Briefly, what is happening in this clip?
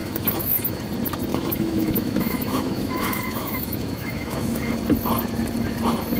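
Ballpoint pen drawing dotted lines along a steel ruler on paper: faint, irregular light taps and short scratches.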